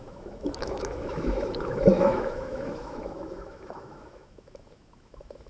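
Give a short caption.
Water gurgling and sloshing, with bubbly noise and small clicks.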